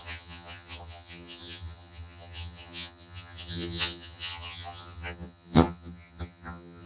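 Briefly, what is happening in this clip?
Kayak paddle strokes in calm water: irregular splashes and drips as the blades dip and lift, with scattered sharp knocks.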